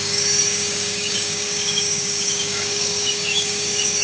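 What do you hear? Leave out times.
Esky CPX radio-controlled collective-pitch electric helicopter in flight: a steady whine and buzz from its motor and spinning rotor, drifting slightly up and down in pitch as it manoeuvres.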